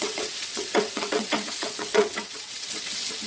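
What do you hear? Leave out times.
Fried rice sizzling in a frying pan while a wooden spatula stirs it: a steady hiss of frying under repeated scraping and tossing strokes.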